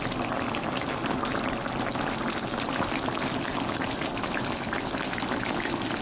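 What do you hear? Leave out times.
Chicken kofta curry simmering in a pan, the thick gravy bubbling with a steady stream of small pops and crackles.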